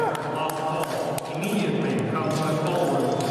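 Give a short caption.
Épée bout sounds in a large echoing hall: repeated sharp clicks and clatters of blades and feet on the metal piste, with short high beeps now and then.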